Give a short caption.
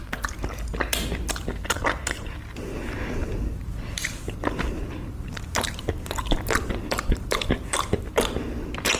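Close-miked finger sucking and licking: a quick, uneven run of wet mouth clicks, smacks and pops.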